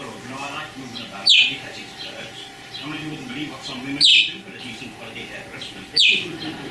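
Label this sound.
budgie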